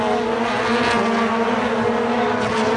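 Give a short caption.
Rallycross race cars running hard around the track.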